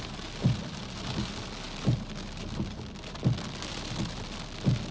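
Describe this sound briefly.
Steady rain falling.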